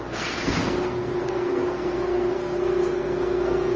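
Hawker Siddeley H5 subway car starting to pull out of a station: a brief hiss about half a second in, then a steady hum sets in over the rumble of the car getting under way.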